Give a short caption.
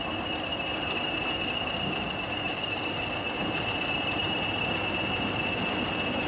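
Two English Electric Class 20 diesel locomotives running slowly toward and past the camera, the engine noise building as they come near. A steady high-pitched whistle runs over the engine throughout.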